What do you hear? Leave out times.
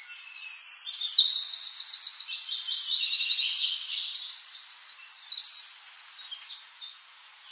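Songbirds singing in separate phrases of quick high chirps and rapid trills with pauses between.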